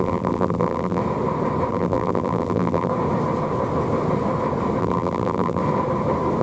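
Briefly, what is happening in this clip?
Steady running noise of a ČD class 121 electric locomotive travelling at speed, heard from inside its cab: a constant rumble with a steady whine over it.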